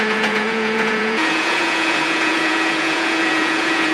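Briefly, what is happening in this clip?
Countertop blender starting up and blending a thick, hot mix of boiled sea moss, linseed, gum arabic and isinglass, with a cloth held over the jar in place of the lid.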